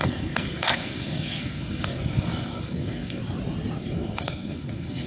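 Wood fire crackling, with a scattered handful of sharp pops, the loudest two about half a second and half a second in, over the steady high chirping of crickets.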